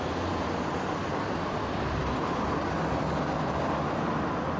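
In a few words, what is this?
traffic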